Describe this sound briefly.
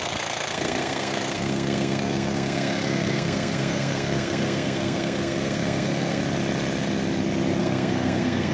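Indo Farm 3055 tractor's diesel engine running steadily at working revs while it drives an air compressor.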